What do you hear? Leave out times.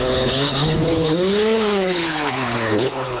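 Dirt bike engine revving, its pitch wavering with the throttle.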